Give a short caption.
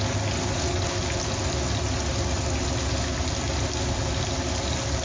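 Floured meat pieces deep-frying in hot oil in a frying pan: a steady bubbling sizzle over a low hum. Long cooking chopsticks stir the pieces, with a few sharp clicks against the pan.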